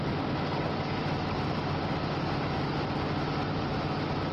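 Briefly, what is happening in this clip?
Tow boat's engine running steadily at constant pulling speed, heard from aboard, over an even rush of water and wind.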